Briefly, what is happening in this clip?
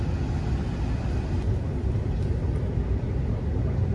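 E6 series Shinkansen heard from inside the passenger cabin while running: a steady low rumble, with an occasional faint click.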